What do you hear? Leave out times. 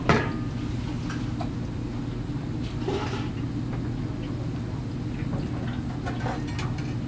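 Dishes and kitchen utensils clinking and knocking now and then over a steady low hum.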